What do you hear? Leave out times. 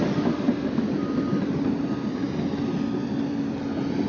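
Hyundai 330 excavator's diesel engine and hydraulics working under load with a larger bucket, with a few sharp clanks.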